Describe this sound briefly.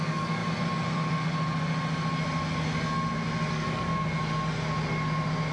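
Vapor-blasting equipment running with a steady low drone.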